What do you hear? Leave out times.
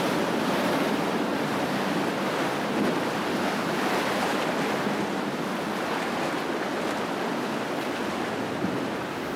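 Rushing, churning water of a fast canal current and boat wakes, with wind buffeting the microphone.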